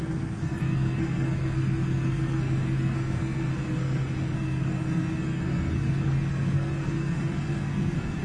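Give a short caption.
Boeing 787-9's GE GEnx turbofans heard from the cabin: a steady low hum at low thrust.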